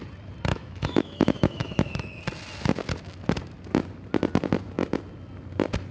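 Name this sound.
fireworks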